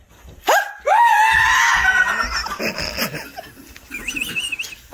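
A short high yelp just under a second in, then a long high-pitched scream held for over a second, trailing off into quieter laughing near the end.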